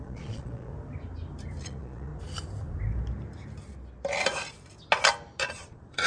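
A metal spoon scraping and stirring dried mint through oil in a metal pan: a quick run of separate scrapes and clinks starting about two thirds of the way in. Before that, only a low steady rumble with faint ticks.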